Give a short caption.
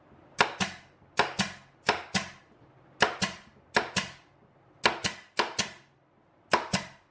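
Pneumatic nail gun firing about a dozen sharp shots, most in quick pairs, driving nails into plywood edge strips on a speaker cabinet.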